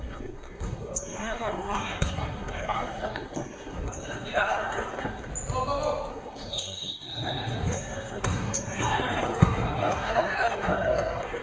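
Indistinct voices of players and spectators echoing in a gymnasium, over the impacts of a volleyball being hit and bouncing during play, with a short high tone like a referee's whistle about six and a half seconds in.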